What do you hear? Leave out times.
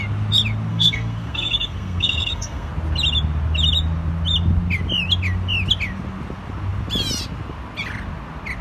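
Northern mockingbird singing: a long run of varied short phrases, each repeated several times in quick succession.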